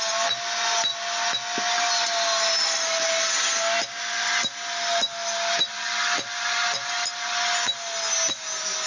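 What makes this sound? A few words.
hammer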